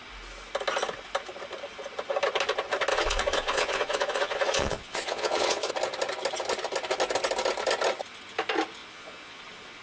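Socket ratchet wrench clicking rapidly as it undoes the fasteners that hold a tailgate grab-handle trim. The clicking comes in long runs from about half a second in, broken by a single knock about halfway through, with a short last burst near the end.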